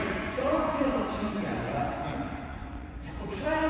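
Speech: a voice talking in a large, echoing indoor tennis hall.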